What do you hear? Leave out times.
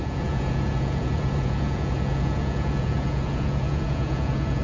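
Helicopter cabin noise in flight: a loud, steady drone of the rotor and engine, with a few faint steady whining tones above it.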